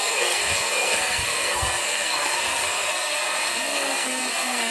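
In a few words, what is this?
vacuum cleaner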